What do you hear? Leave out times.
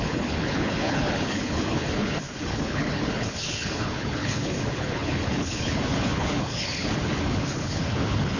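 Intermodal freight cars carrying semi-trailers and containers rolling past at close range: a steady rumble of steel wheels on rail.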